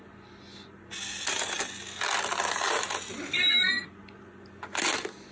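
A box-shaped cat coin bank being pushed and tipped by a cat, rattling and clattering with coin-like clinks for about three seconds. A short meow comes near the end of the clatter, and a single sharp knock follows about four and a half seconds in.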